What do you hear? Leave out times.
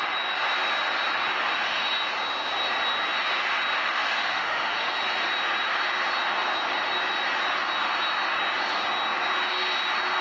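Jet airliner engines running on the ground: a steady rushing hiss with a constant high whine.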